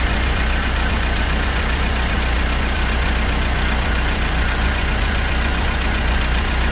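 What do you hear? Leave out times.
An engine idling steadily, a constant low hum that does not change.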